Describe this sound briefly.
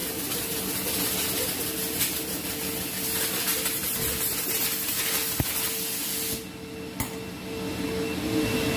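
Compressed-air blowgun hissing as it blows dust out of a car's engine air filter, which is being cleaned rather than replaced.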